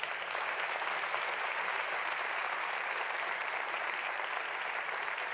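Large audience applauding, breaking out suddenly at the start and holding steady.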